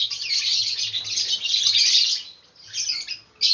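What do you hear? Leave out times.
Many caged lovebirds calling together.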